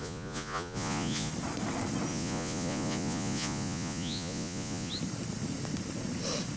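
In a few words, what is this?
pouring liquid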